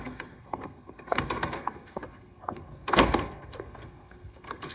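Multi-panel sliding glass patio door being unlatched and worked open: scattered clicks and knocks from the latch trigger and panel, with one louder, longer noise about halfway through and a sharp click near the end.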